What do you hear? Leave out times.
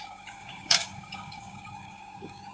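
Diesel engines of a JCB 3DX backhoe loader and a Sonalika tractor running steadily.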